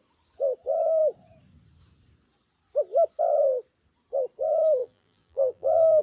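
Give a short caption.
Spotted dove, a tethered decoy calling to draw wild doves down, cooing over and over: short, low coos in groups of two or three with brief pauses between.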